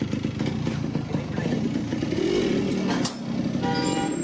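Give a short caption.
Yamaha RX100's two-stroke single-cylinder engine running, its revs rising and falling several times.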